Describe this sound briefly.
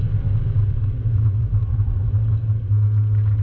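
Nissan 200SX turbocharged four-cylinder engine under load on track, heard from inside the cabin as a loud, steady low drone mixed with road and wind noise. Its pitch rises and falls a little as the car speeds up and slows for corners.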